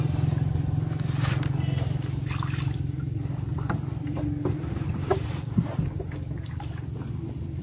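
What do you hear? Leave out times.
A wooden stake splashing and knocking as it is worked down through river water into the mud bottom, in scattered short strokes. Under it runs a steady low motor drone that slowly fades.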